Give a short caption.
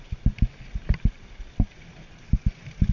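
Downhill mountain bike rattling and clattering over a rough trail: rapid, irregular knocks from the frame, chain and suspension over bumps and roots, over a steady rush of tyre and wind noise.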